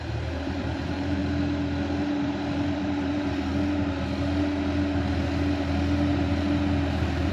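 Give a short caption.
Sonalika DI-50 RX tractor's diesel engine running steadily as it drives through a flooded paddy field.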